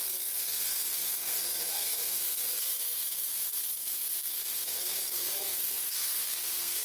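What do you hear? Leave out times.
Marinated chicken pieces shallow-frying in hot oil in a nonstick frying pan, with a steady sizzle.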